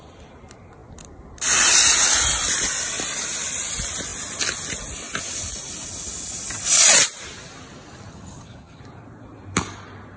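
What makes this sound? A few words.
bottle rocket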